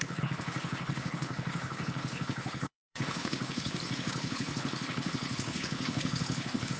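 A small engine running steadily, a fast, even pulse of about twelve beats a second, cutting out briefly twice, about two and a half seconds in and near the end.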